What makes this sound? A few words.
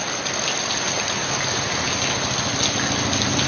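rain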